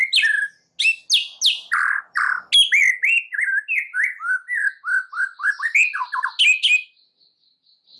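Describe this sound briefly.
Young white-rumped shama singing.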